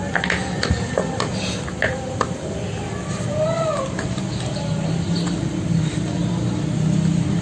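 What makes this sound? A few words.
monkey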